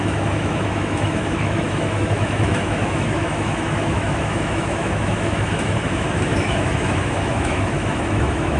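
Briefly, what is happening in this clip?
Cabin noise inside a moving bus: the engine drones steadily under the hiss of tyres on a wet road.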